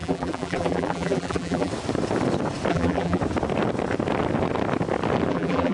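Wind buffeting the microphone on a moving motorcycle, a continuous gusty rumble with the motorcycle's engine running underneath.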